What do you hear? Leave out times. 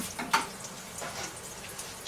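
Fat crackling and sizzling in a hot pan.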